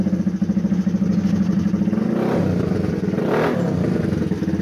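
Modified Honda CRF motorcycle's single-cylinder four-stroke engine running loud and fast through an aftermarket exhaust. About two and a half seconds in it is revved up once, rising to a peak and falling back, then the sound cuts off suddenly at the end.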